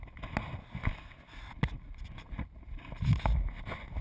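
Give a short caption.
Close handling noise: cloth rubbing against the microphone, with irregular sharp clicks and knocks from rigging gear being handled and a few louder thumps.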